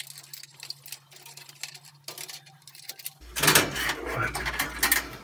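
Small clicks and rustling of wires and plastic connectors being handled inside a boiler's metal control box: faint at first, then louder and busier from about three and a half seconds in.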